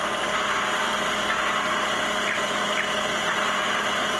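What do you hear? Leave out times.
Traub TNS-26-DGY CNC turning center running a machining cycle: a steady hum and whine from its spindles and drives over a hiss of coolant, with light ticks now and then.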